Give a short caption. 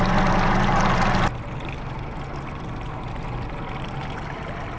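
Water pouring steadily onto a boat deck over the low, steady hum of the boat's motor.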